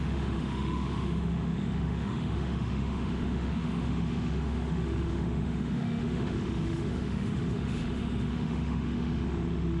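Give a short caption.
Excavator's diesel engine running steadily, heard from inside the operator's cab as the boom, stick and bucket are worked with the joysticks.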